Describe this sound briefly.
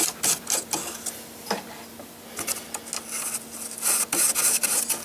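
Irregular small metallic clicks and scrapes of fingers threading hex nuts onto the threaded studs of a pinball back box's wooden speaker panel, with a faint steady hum behind.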